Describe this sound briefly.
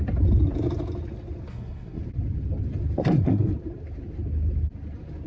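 Small fishing boat's engine running with a steady low drone. A few sharp knocks are heard over it.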